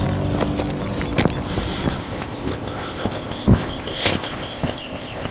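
Footsteps on stony ground: a few scattered, irregular knocks and scuffs over a quiet outdoor background.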